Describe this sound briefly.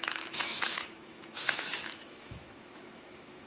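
Loctite aerosol spray can being sprayed.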